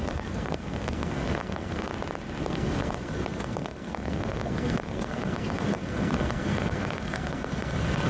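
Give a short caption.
Dense crackling and popping from the camera's microphone distorting on loud noise, over the low rumble of an Airbus A380's Rolls-Royce Trent 900 engines heard inside the cabin during takeoff.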